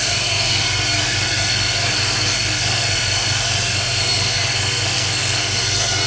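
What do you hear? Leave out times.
Motor-driven test bench spinning a Jawa 6 V 40 W motorcycle dynamo: a steady mechanical hum and whir with a fast low pulsing.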